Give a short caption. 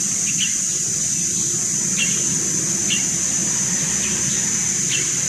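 Outdoor ambience.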